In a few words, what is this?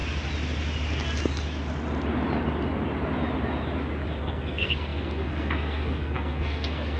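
outdoor ambience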